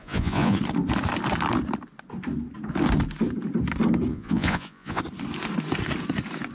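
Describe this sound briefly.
Rustling and soft knocks of a hand rummaging in a backpack's open zip pocket among snack wrappers, with the bag shifting on a crinkly plastic ground sheet.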